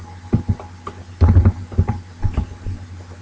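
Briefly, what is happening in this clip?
A few scattered computer keyboard keystrokes.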